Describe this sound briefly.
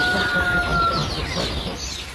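Farmyard chickens clucking, with many short high chirps throughout.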